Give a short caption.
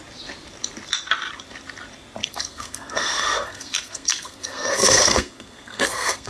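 A person eating thick nut-and-lotus-root-starch paste from a spoon close to the microphone.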